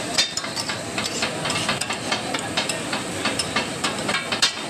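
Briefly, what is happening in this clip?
Flat steel spatula blades chopping and scraping on a large flat iron tawa while katakat is cooked: fast, irregular metallic clacks over a steady sizzle.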